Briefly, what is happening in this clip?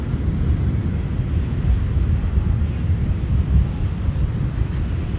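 Wind buffeting the microphone in a steady low rumble, with the rush of ocean surf breaking on the beach behind it.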